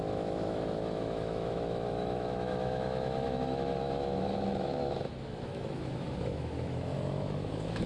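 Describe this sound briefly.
Motorcycle engine under way.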